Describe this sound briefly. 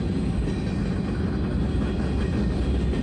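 Long freight train of hopper, tank and box cars rolling past close by: a steady, loud rumble and rattle of steel wheels on the rails.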